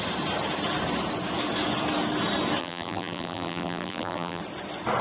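Metal roofing sheet roll-forming machine running: a steady mechanical whir from the forming rollers and drive, with a thin high whine held throughout. It swells and then eases, and a sharp bang comes near the end.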